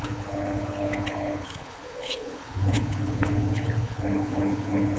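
Knife cutting soft, slippery aloe vera gel in a steel bowl: faint scattered clicks and wet squishes as the blade goes through the gel and touches the bowl.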